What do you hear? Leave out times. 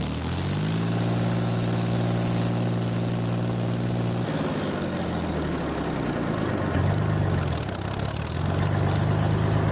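Infantry fighting vehicle's engine running as it drives over rough, muddy ground, heard up close from on top of the hull.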